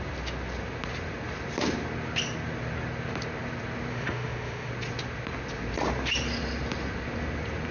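Tennis balls struck by a racket and bouncing on a hard court: two sharp loud hits about four seconds apart, with lighter bounces and taps between them.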